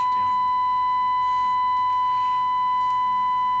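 A steady, high, beep-like test tone from an audio generator, carried as AM modulation on a Cobra 29 NW Classic CB radio's transmission and heard through a monitoring receiver. The modulation is being set and holds at about 100% at a low input level.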